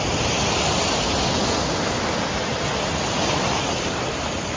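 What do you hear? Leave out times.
Sea surf washing onto a beach, mixed with wind buffeting the microphone.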